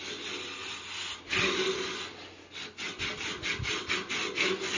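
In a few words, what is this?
tube brush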